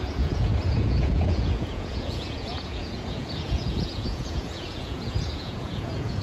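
Outdoor ambience: faint chirping of small birds over a low rumble, which swells briefly about a second in.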